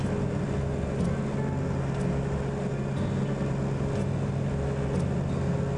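Cessna 210 Centurion's six-cylinder Continental engine and propeller running steadily in flight, a constant drone heard from inside the cockpit.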